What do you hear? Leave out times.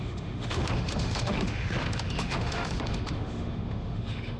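A hooked halibut being landed into a plastic kayak.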